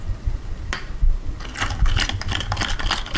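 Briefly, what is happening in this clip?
Powdered raspberry drink mix being stirred in a clear plastic cup of water.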